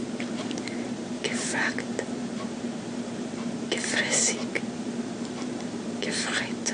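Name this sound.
whispering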